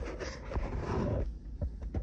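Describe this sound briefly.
Domestic cat purring close to the microphone, a low, steady throb, with several bursts of rustling from fur and handling.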